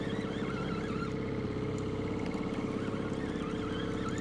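Outboard motor running steadily at trolling speed, a continuous hum with a held tone, with faint wavering high tones over it.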